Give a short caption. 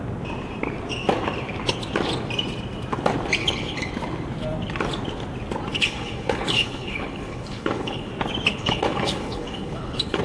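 Tennis ball struck by rackets and bouncing on a hard court during a rally.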